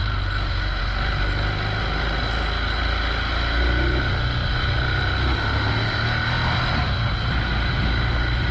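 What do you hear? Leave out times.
A vehicle driving steadily along a dirt road: a constant low rumble of engine, tyres and wind on the camera microphone, with a steady high whine over it.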